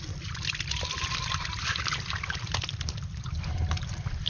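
Muddy water pouring and trickling as it is scooped and tipped from metal bowls in shallow pond mud, with small splashes and clicks.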